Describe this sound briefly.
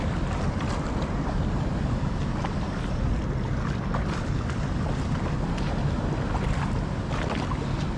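Steady rushing noise, heaviest in the low end.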